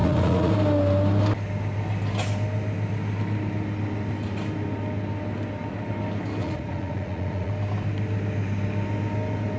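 Caterpillar wheeled excavator's diesel engine and hydraulics running under load, with a wavering whine, cutting off abruptly about one and a half seconds in. After that a quieter steady hum with a few faint clicks.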